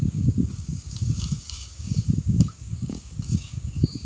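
Uneven low rumble of wind buffeting the microphone outdoors, with a faint click about two and a half seconds in.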